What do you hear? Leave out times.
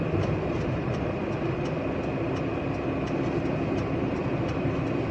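Steady engine and road noise of a vehicle driving along, heard from on board, with a couple of brief knocks from bumps in the road.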